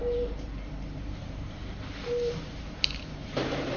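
An operating-theatre patient monitor beeps a short mid-pitched tone about once every two seconds. A sharp click comes about three seconds in, followed by a brief rustle.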